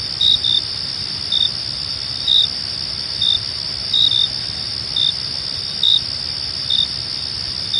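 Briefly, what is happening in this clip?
Cricket chirping.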